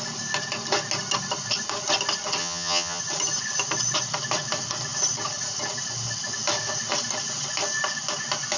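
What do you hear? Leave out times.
Metal spatula stirring and scraping a sizzling tomato masala frying in oil in an aluminium pressure cooker, with many quick clicks of metal on metal.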